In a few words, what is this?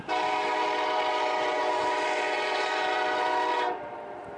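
train horn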